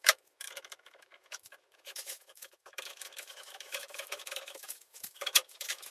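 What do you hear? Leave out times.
Bar clamps and wood being handled during a glue-up of an oak end-grain cutting board: irregular clicks, knocks and scraping of metal on wood.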